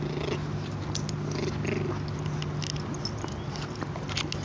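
Puppies play-fighting with a dog: low play growls and several short, high squeaks and yips, over a steady low hum.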